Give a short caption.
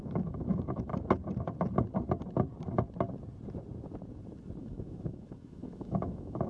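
Camera on a raised camera pole being handled and swung: dense irregular clicks and knocks over a low rumble.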